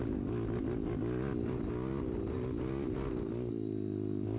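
Pit bike engine revving up and down under riding, its pitch rising and falling continually, then holding a steadier note near the end.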